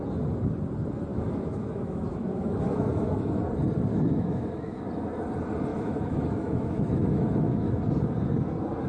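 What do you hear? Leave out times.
Vehicle engine noise from outside, a continuous rumble that swells and fades.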